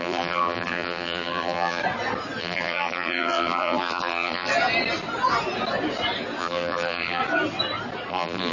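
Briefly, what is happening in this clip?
Indistinct chatter of spectators in a crowded school gymnasium: many overlapping voices, none clear.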